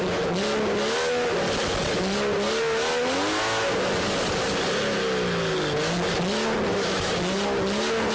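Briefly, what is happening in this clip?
A car engine running steadily.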